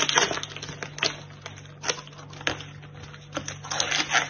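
Plastic packaging of sliced chorizo crinkling and rustling as it is handled and cut open with kitchen scissors, with several sharp clicks and snips.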